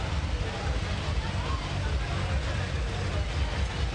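John Deere tractor's diesel engine running slowly as it tows a parade float, a steady low rumble, with crowd chatter over it.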